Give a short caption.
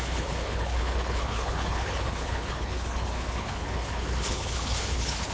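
A steady low rumble with an even hiss over it, from a machine running without a break.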